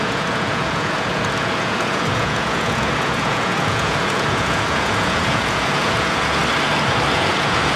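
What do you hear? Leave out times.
Model freight train rolling past.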